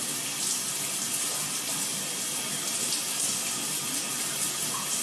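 Steady hiss of running water, like a tap or shower running, heard in a small tiled room.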